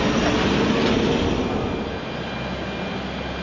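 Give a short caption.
Jet aircraft engine noise on an airfield.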